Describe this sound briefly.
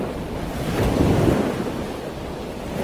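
Ocean waves washing onto a shore.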